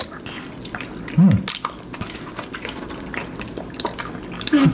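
Mouth sounds of chewing soft konjac jelly squeezed from a small plastic pouch, with many small clicks and crinkles from handling the pouch. A short hummed 'mm' about one and a half seconds in, and another brief vocal sound near the end.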